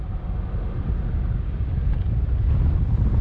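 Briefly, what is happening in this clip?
Wind buffeting the microphone of an action camera on a moving car, a dense rumbling rush mixed with road noise.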